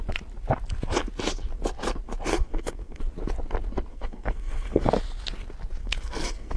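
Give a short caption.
Close-miked chewing of a soft filled bread bun: a rapid run of wet mouth clicks, smacks and squelches as the mouthful is worked.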